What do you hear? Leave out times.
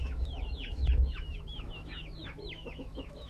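A flock of chickens clucking and giving short repeated calls while feeding on fresh grass and clover.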